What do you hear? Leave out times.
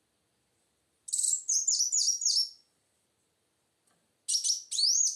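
Female kolibri wulung sunbird singing.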